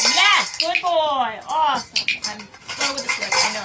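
Stainless steel dog bowls clanking and rattling on the floor as a dog noses an object into them, starting with a sharp clank and going on in irregular knocks and scrapes.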